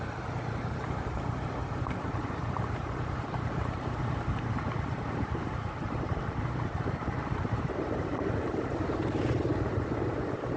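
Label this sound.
vehicle engine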